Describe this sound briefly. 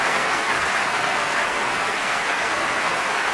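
Steady rushing noise like rain or running water: an even hiss with no separate drops, tones or beat.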